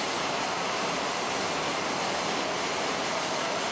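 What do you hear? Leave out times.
Steady, even noise of running poultry processing line machinery, with no rhythm or change in level.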